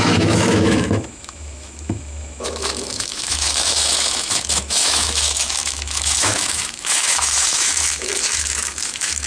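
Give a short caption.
A thin plastic bag crinkling and rustling as it is handled and unwrapped from the iron's handle, in long spells.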